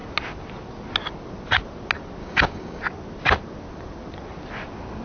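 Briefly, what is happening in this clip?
Knife work with small metal camp gear.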